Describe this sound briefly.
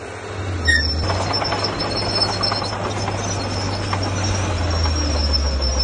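Heavy earthmoving machinery, a bulldozer and dump truck, with diesel engines running steadily and a high continuous squeal over the low drone.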